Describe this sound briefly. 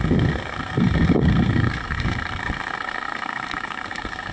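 Wind buffeting an outdoor microphone.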